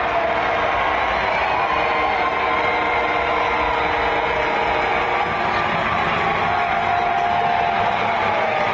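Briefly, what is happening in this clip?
Crowd noise in an indoor arena: a steady, dense din of many voices.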